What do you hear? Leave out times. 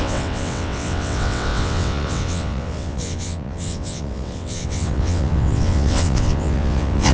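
Aerosol spray-paint can hissing in a quick series of short bursts over a low steady rumble.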